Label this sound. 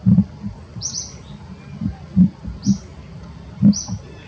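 bird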